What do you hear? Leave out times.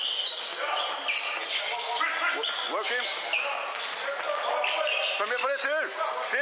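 Basketball game on a wooden court: the ball bouncing as it is dribbled, many short sharp strikes, over players and spectators calling out, all echoing in a large sports hall.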